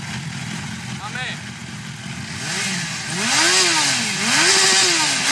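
Suzuki Bandit inline-four motorcycle engine with an aftermarket exhaust, idling steadily at first. About two and a half seconds in, it is revved in repeated throttle blips, the pitch rising and falling roughly once a second and getting louder.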